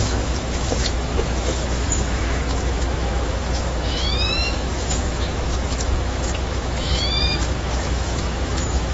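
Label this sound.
animal call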